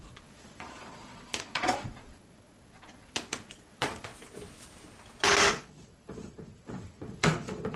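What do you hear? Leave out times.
Plastic and metal parts of a Ninja blender being handled on a countertop: scattered clicks and knocks.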